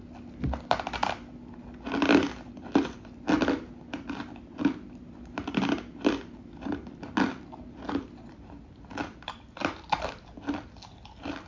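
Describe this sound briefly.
Close-up crunching and chewing of crisp white ice pieces dusted with matcha powder.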